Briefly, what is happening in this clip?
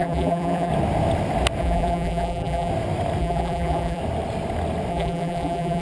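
Steady rush of wind and road rumble picked up by a bicycle-mounted GoPro Hero 2 HD while riding in city traffic.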